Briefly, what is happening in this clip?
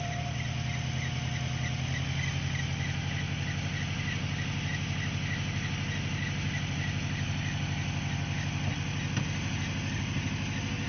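Dodge Ram pickup's engine idling steadily with the hood open, with a faint, regular high chirp repeating over it. It runs heavier than it should, which the owner puts down to an exhaust leak at the catalytic converter.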